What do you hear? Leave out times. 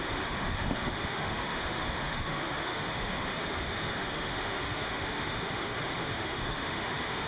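Whitewater of a mountain torrent cascading, a loud steady rush.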